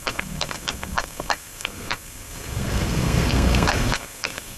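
Irregular sharp clicks and taps of plastic toy figures being handled and set down on a tile floor close to the microphone, about three a second at first. A low rumble of handling noise comes midway, then a few more taps.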